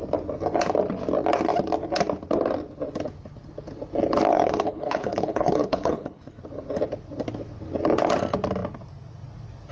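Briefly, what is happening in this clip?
A small ball rolling across a cardboard pinball playfield, with repeated rolling rumbles broken by sharp knocks as it is batted by the cardboard flippers and strikes the cardboard walls and posts.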